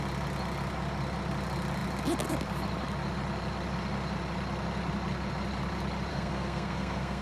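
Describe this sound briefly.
Garbage truck engine idling steadily.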